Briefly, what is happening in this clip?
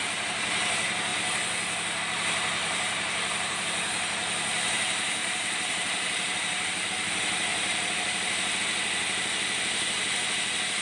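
Sawmill band saw running steadily, powered by its stationary engine, while a balsa log is fed into the blade: a constant mechanical din with a high steady whine.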